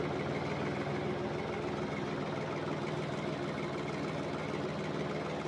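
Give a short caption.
An engine running steadily at an even speed.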